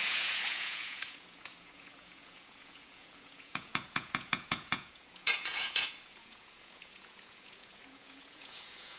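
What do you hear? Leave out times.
Sliced potatoes deep-frying in hot canola oil.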